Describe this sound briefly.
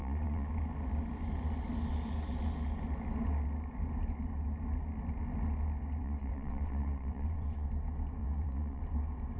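Steady wind buffeting on a bicycle-mounted camera's microphone, mixed with tyre noise on tarmac. Traffic overtakes.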